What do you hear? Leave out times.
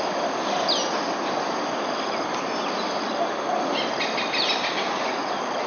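Riverside ambience: a steady background hiss with scattered short bird chirps and a constant high-pitched insect drone.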